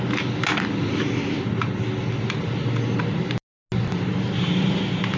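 Screwdriver tip ticking against the plastic housing and circuit board of a Targus numeric keypad being taken apart: a handful of short, sharp clicks, most of them in the first half, over a steady low background hum. The sound cuts out for a moment about two-thirds of the way through.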